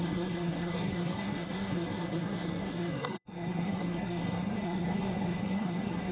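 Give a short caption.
Microwave oven running on high with a frozen cheeseburger inside: a steady electrical hum with the rumble of the turntable.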